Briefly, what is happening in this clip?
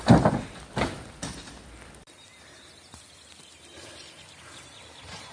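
Several heavy thumps from a mountain bike and its rider on a dirt trail.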